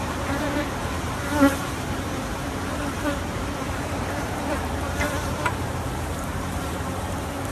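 Honeybee colony buzzing steadily in an opened nucleus box as its frames are worked, with a few light knocks of the metal hive tool against the wooden frames, the clearest about one and a half seconds in.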